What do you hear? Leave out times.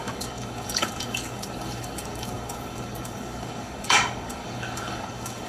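A can of green chilies being emptied into an enameled cast-iron Dutch oven: faint scattered taps, scrapes and wet drips.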